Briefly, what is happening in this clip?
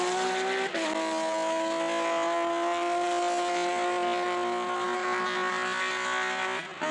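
Porsche 911 GT3 (997) race car's flat-six engine under hard acceleration, its note climbing.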